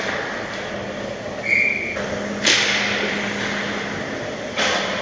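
Ice hockey play in a rink: skates scraping and sticks clattering over a steady din, with a short high call a little under two seconds in and two sharp cracks, the louder one about halfway through and another near the end.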